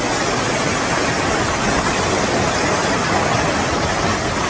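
Steady rushing noise of a building collapsing in a controlled demolition, its rubble and dust pouring down without separate bangs.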